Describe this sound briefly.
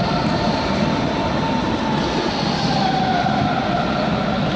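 Steady rumble and hum of an ICE high-speed train standing at the platform.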